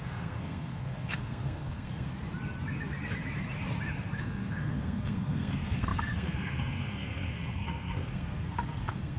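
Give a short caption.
Outdoor woodland ambience.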